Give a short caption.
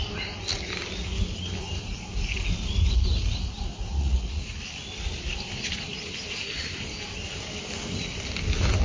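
A bee buzzing faintly inside a squash flower, a low steady hum.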